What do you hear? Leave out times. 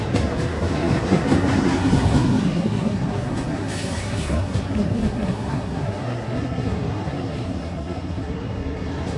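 Long freight train of autorack cars rolling past close by: a steady rumble of steel wheels on rail.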